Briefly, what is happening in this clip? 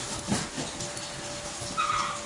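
Continuous rubbing and scraping with many small clicks, from hands working at a drum brake backing plate and wheel cylinder.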